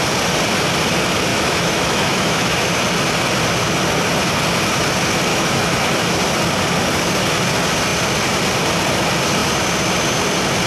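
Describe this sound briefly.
Boeing 737-800's CFM56-7B jet engines running steadily at idle: an even rush of noise with a faint high whine above it.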